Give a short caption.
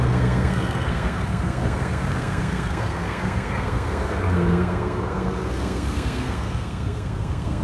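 Sports car engines rumbling at crawling speed.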